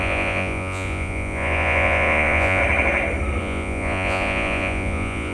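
Night chorus of calling animals, a shrill massed trilling that swells and falls back in waves every second or two, over a faint low hum.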